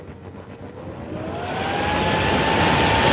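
A motor spinning up: a whine climbs in pitch over about a second and a half and then holds steady, over a rushing noise that grows louder.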